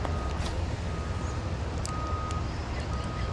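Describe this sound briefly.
A motor vehicle's engine runs steadily close by with a low hum.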